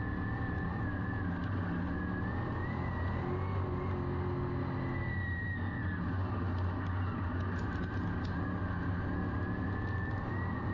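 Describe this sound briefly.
Dirt-track race car engine running hard at racing speed.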